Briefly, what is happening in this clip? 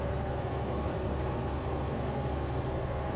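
Semi-truck cab interior at highway speed: the diesel engine drones steadily under an even haze of road and wind noise.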